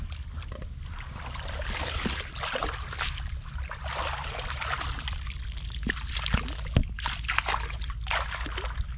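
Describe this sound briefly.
Shallow water sloshing and splashing in irregular bursts.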